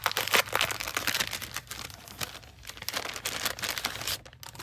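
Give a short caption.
Thin biodegradable plastic bags and their plastic wrapping crinkling and crackling as they are handled and unwrapped.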